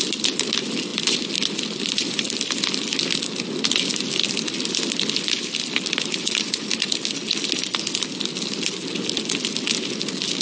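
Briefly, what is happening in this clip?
Close handling noise from paper, fabric and drawing tools: irregular small clicks and crinkles over a steady low hum.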